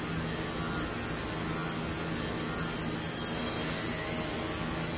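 Electric dog-grooming clipper with a guard comb attached, running with a steady hum as it is worked through a long-haired chihuahua's coat. The sound turns brighter a few times in the second half.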